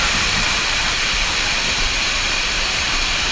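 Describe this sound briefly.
Man-made waterfalls pouring down artificial volcano rockwork, a steady rushing hiss of falling water.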